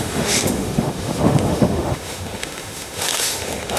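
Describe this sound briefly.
Wind rumbling on the microphone, with a few sharp snips of hand pruning shears cutting back young cherry shoots, heading cuts to stiffen the branch.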